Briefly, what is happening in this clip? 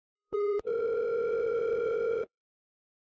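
Telephone ringback tone heard on the line while a call rings out unanswered.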